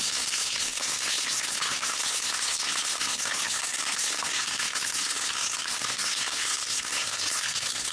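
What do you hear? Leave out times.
Spring rolls shallow-frying in hot oil in a nonstick pan: a steady, dense crackling sizzle with many small pops.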